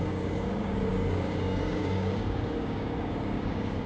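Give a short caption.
Diesel engine of a Caterpillar 330C excavator with a grab, running steadily under working load as the machine slews.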